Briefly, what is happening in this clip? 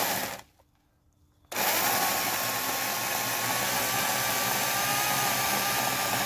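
Portland 14-inch electric chainsaw's 9-amp motor.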